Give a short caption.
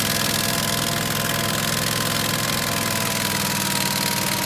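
Husqvarna Rider 419TxS AWD ride-on's engine running steadily while it drives a front-mounted snow blower that is throwing snow. The sound fades slightly as the machine moves away.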